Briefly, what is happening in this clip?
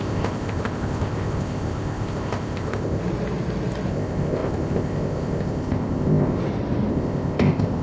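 Steady hum and hiss of a kitchen range with anchovies frying in a wok.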